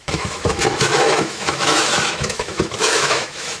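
Cardboard and paper rustling and scraping as a shipping box and its cardboard divider insert are handled, with scattered light knocks.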